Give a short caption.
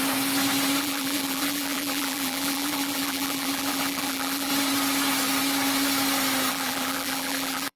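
Countertop blender running steadily at speed while blending a smoothie: a loud, even motor whir with a constant hum.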